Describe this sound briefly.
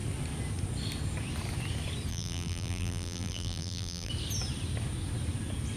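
Birds chirping in short, scattered calls over a steady low rumble of outdoor background noise.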